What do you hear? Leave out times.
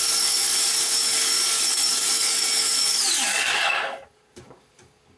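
90 mm electric ducted fan with a Change Sun CS12 twelve-blade rotor, running flat out on a thrust test with a loud, steady high whine.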